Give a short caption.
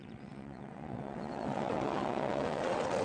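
A vehicle passing by outdoors.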